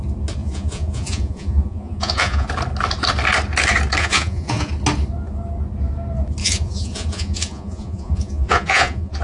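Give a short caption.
Irregular clicking and clacking of toys being handled, in short clusters, over a low steady hum.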